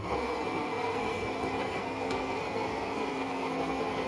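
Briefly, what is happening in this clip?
A Philips 5400 Series LatteGo (EP5144/70) espresso machine's ceramic grinder grinding coffee beans for a freshly selected drink.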